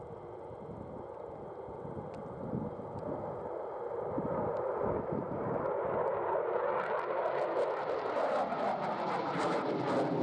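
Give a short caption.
F-15E Strike Eagle's twin Pratt & Whitney F100 turbofans passing by on a go-around after an aborted landing approach.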